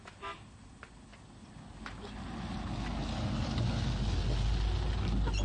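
Low engine rumble of a small pickup truck growing louder as it approaches and pulls up, loudest near the end and then cutting off.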